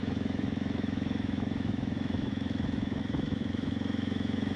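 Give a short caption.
Motorcycle engine running at road speed under a constant rush of wind and road noise.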